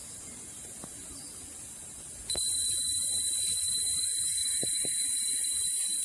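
Forest insects droning steadily: a high, hissing chorus that grows sharply louder about two and a half seconds in, when a steady shrill whistle-like tone joins it.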